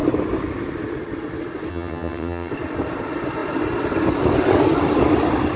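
Electric multiple-unit passenger train approaching along the main line: a steady rumble of wheels on rail that swells about four and a half seconds in, with a faint high whine above it.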